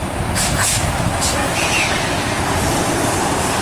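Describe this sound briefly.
Hino SG 260Ti fuel tanker truck's six-cylinder diesel engine running as the truck drives slowly through a bend, with road noise. A few short sharp clicks or hisses break through.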